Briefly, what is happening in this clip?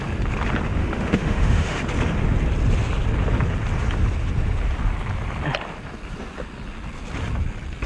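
Mountain bike riding down a dirt trail: steady tyre noise over the ground with frequent sharp clacks and rattles from the bike over rough terrain, and wind rumbling on the microphone.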